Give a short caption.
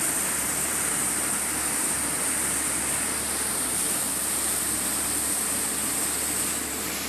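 A motor yacht's engines running underway: a steady low hum under the rush of its churning wake water.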